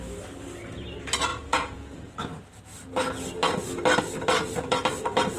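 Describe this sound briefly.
Stainless steel plates and bowls being scrubbed by hand, in irregular runs of scrubbing strokes with occasional sharp clinks of metal on metal.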